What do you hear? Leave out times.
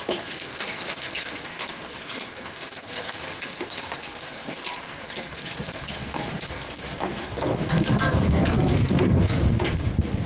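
Rain falling on a courtyard's concrete and tiled roofs, a dense patter of drops.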